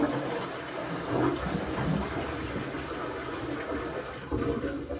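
Toilet flushing: water rushes from the cistern into the bowl in a steady rush that eases off near the end.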